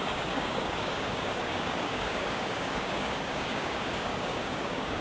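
Steady rushing of a river: an even, unbroken water noise.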